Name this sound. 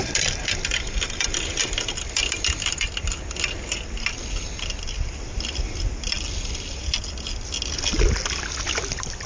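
fishing reel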